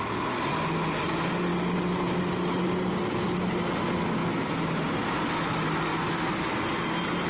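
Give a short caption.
Heavy trucks driving past on a wet road, their engines running with a steady hum and their tyres hissing on the rain-soaked asphalt.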